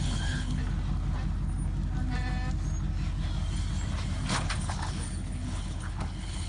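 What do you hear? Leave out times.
A four-wheel drive's engine runs at low revs as it tows a loaded off-road camper trailer down a rocky track, with occasional knocks and crunches from the wheels and trailer over the rock. The engine drone fades slowly as the rig moves away.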